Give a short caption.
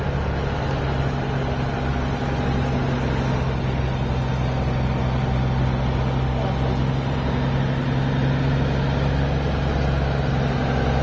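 Truck engine running at low speed, steady.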